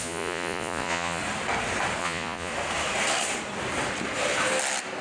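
Assembly-line workshop noise: a steady rushing hiss with a few brief, sharper hissing bursts, at the very start, about three seconds in and about four and a half seconds in.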